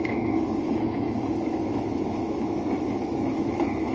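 Airliner cabin noise from the engines and airflow, steady and even, heard inside the cabin on a low approach to landing. A single sharp click sounds near the end.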